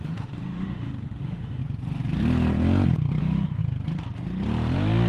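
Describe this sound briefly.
Honda RTL trials bike's four-stroke single-cylinder engine blipped in short, sharp revs as it picks its way over rocks, rising and falling several times.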